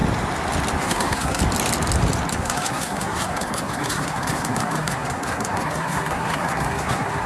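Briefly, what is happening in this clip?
City bus engine running as the bus drives slowly through the interchange, a low steady hum under general road noise.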